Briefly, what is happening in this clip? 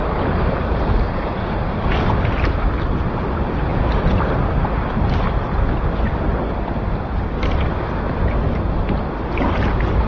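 Wind buffeting the microphone over water rushing and slapping around a Stellar S18 G2 sea kayak under way in a moderate breeze.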